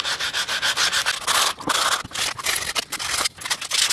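Sandpaper rubbed by hand on wood, a folded strip worked inside a small wooden box in quick back-and-forth rasping strokes.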